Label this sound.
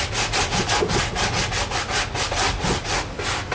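paintbrush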